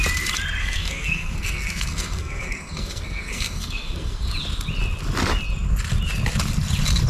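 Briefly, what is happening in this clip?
Split kindling and feather sticks knocked and set down on one another as a fire lay is built, with light clicks and clatters of wood.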